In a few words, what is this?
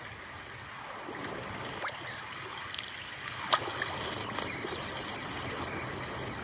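animal chirps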